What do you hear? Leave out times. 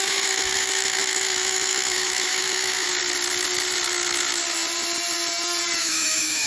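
Dremel rotary tool spinning a cutoff wheel through a thin metal shim: a steady high-pitched whine over a grinding hiss, its pitch sagging slightly as the wheel cuts.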